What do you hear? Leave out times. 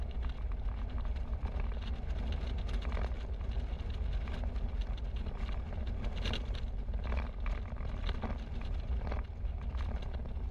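Wind rushing over an action camera's microphone in an open-top convertible at road speed: a loud, steady low rumble with frequent gusts of buffeting, car and road noise mixed in beneath.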